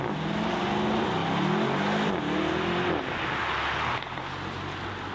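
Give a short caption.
Mercedes-AMG SL63's 4.0-litre twin-turbo V8 rumbling at low revs as the car pulls away.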